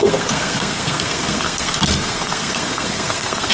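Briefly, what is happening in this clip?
A few soft clicks and knocks of hard plastic model-kit parts being handled and fitted together, as the missile pods are pegged onto the figure.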